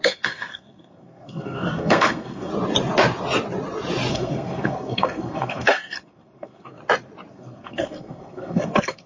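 Large metal spoon clinking and scraping against a ceramic plate while scooping mac and cheese: a series of sharp clinks a second or so apart, with soft scraping between them.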